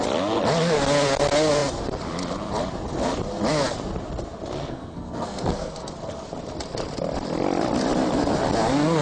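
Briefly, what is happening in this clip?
Two-stroke motocross bike engine revving hard under acceleration, its pitch climbing in four or five long surges and dropping back between them as the rider shifts and rolls off.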